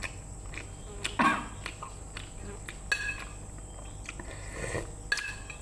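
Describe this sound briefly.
Eating sounds: a metal spoon clinking and scraping on a ceramic plate, with slurps of noodle soup, as scattered short sharp sounds.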